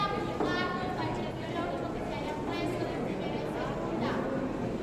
Cl., Medellín, Antioquia, Colombia - Parqueadero Los Molinos
Puesto de vacunación en el parqueadero.
Sonido tónico: Enfermera dando comunicado, personas hablando.
Señal sonora: Pasos, risas.
Se grabó con el micrófono de un celular.
Tatiana Flórez Ríos- Tatiana Martinez Ospino - Vanessa Zapata Zapata